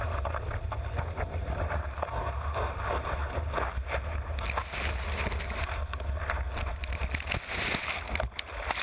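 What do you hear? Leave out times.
Rushing water and spray over a surfboard-nose camera's waterproof housing as the board rides a breaking wave, with a steady low rumble and many small splashes.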